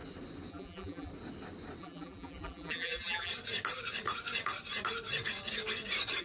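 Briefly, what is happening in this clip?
Steel cleaver blade, forged from a leaf spring, being sharpened on a whetstone.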